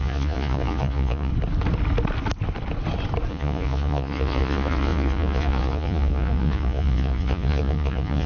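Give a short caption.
Wind buffeting an action camera's microphone while a Trek Remedy full-suspension mountain bike descends a dirt singletrack at speed.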